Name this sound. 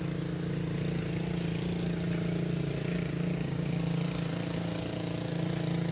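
engine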